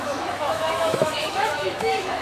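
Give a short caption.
People chattering in the background.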